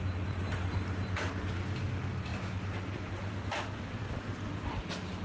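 Steady low hum with three sharp knocks, the loudest about two-thirds of the way through, typical of a phone being handled as it records.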